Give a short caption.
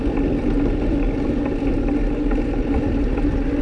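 Steady riding noise picked up by a bike-mounted action camera: wind and rolling rumble with a constant low hum, unbroken throughout.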